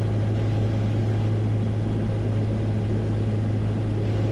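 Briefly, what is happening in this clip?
Small high-wing propeller plane heard from inside the cabin: a loud, steady engine-and-propeller drone with a strong low hum.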